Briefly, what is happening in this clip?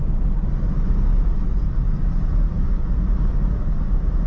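Chevrolet S10 pickup driving at highway speed: a steady low rumble of engine and road noise.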